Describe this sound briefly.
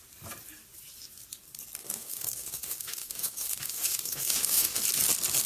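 A foil balloon crinkling and rustling as hands work it onto a stem of twisted latex balloons.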